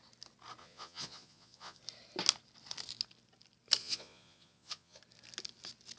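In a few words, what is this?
tape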